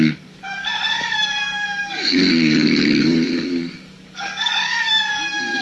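Someone snoring comically: a low rattling snore followed by a long, slightly falling whistle, the pair heard twice.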